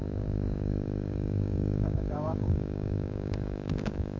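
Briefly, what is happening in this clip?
An engine running with a steady, even hum throughout.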